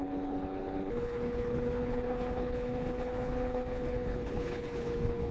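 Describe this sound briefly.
Suzuki GSX-R 750's inline-four engine pulling at highway speed, heard from the rider's seat over steady wind and road noise.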